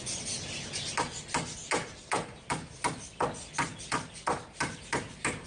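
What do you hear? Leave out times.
Steel hammer driving nails into wooden planks.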